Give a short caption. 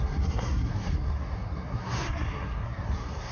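Wind buffeting the phone's microphone as a steady low rumble, with a few faint brief splashes of water as a bass is lifted from the water beside the boat.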